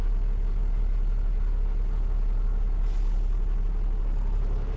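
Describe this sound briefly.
Diesel engine of a 2007 Kenworth dump truck running steadily.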